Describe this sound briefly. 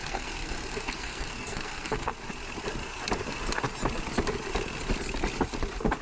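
Mountain bike descending a rough downhill trail at speed: a steady rush of wind and tyre noise with constant rattling and clicking from the bike as it rides over the terrain.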